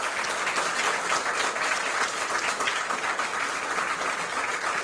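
A large indoor audience applauding: many people clapping steadily.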